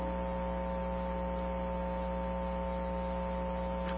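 Steady electrical mains hum with several overtones, at an unchanging level.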